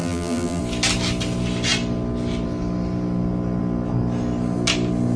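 Grand Teton pellet stove running with a steady motor hum from its fans. A few sharp clicks, about four, sound as the auger drops pellets into the burn pot.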